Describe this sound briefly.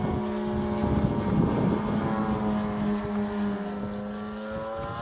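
Thunder Tiger September Fury radio-controlled model airplane in flight, its motor and propeller giving a steady buzzing tone.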